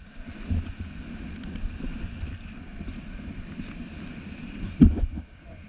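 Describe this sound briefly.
Whitewater rapids rushing around an inflatable raft, with waves breaking over the boat and water crashing onto the camera in several loud surges.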